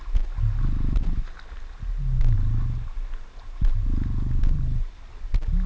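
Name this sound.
wind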